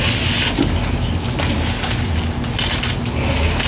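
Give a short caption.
Bristle hairbrush scratching through hair in repeated short, irregular strokes, faint and scratchy.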